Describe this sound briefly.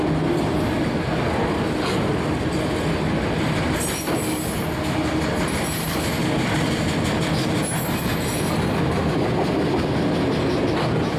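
Enclosed autorack freight cars rolling past at track side: a steady roar of steel wheels on rail, with high-pitched wheel squeal coming and going several times.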